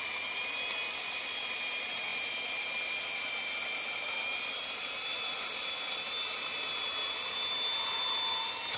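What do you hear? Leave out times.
Handheld electric power tool's motor running with a high whine that wavers slightly in pitch over a rushing hiss.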